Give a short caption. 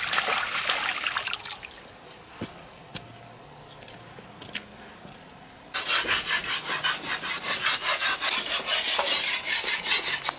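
Kitchen knife being sharpened on a sharpening stone.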